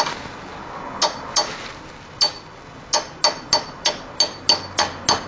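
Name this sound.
hammer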